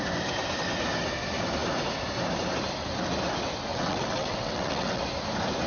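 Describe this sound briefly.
A long container freight train hauled by a JR Freight EF210 electric locomotive rumbles across a steel girder bridge. The sound rises as it nears.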